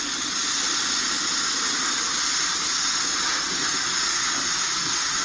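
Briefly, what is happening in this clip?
Abrasive media blast nozzle running with a loud, steady hiss as the grit strips the bare steel inside a Mk1 Ford Transit van.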